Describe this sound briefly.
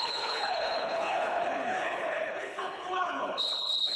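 Live sound of an indoor futsal game in a large, echoing sports hall: players' shouts and calls throughout, the ball thudding on the court floor, and a few short, high, shrill tones along the way.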